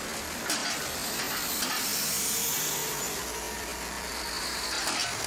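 Loose manhole covers clanking as a city bus and traffic roll over them: a few sharp clunks, one about a second in and another near two seconds, then two more close together near the end, over steady traffic and tyre noise.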